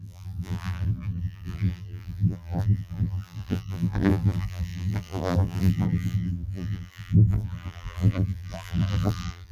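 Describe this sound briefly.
Shallow lake water sloshing and lapping among shoreline rocks around a trout in the shallows.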